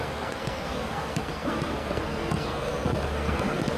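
Irregular soft thuds of several footballers' feet running on a grass pitch, mixed with occasional touches of a football.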